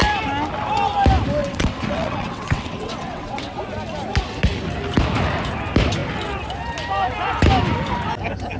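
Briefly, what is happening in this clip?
Black-powder muskets and cannon firing.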